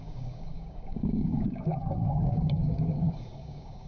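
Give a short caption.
Scuba diver breathing through a regulator, heard underwater through the camera housing: a short hiss on each inhale.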